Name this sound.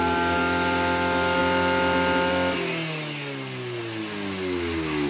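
brush cutter engine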